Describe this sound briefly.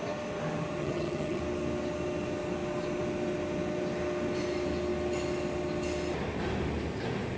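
200-ton hydraulic CNC press brake running with a steady mechanical hum.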